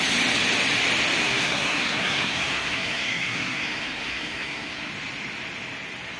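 Loud rushing noise with no tone in it. It comes in sharply near the start, is loudest a second or two in, and then slowly fades.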